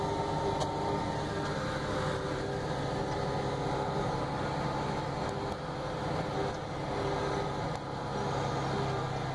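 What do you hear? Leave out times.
Claas Jaguar 870 self-propelled forage harvester running under load while picking up and chopping a hay windrow: a steady engine and cutterhead drone heard from the cab.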